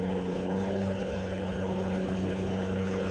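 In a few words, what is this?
vehicle engine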